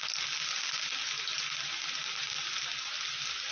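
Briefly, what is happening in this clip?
Methi (fenugreek) bhaji batter deep-frying in hot oil in a wok: a dense sizzle with many sharp pops and crackles.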